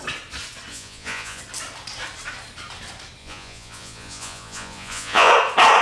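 American bulldog barking twice in quick succession near the end, with quieter scattered sounds before.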